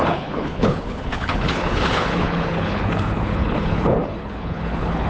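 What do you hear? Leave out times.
Refuse collection truck running.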